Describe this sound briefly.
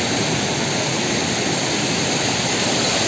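Fast, turbulent river water rushing and churning in whitewater: a steady, even rushing noise.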